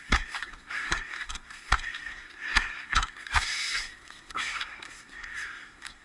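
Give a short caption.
A person moving on foot.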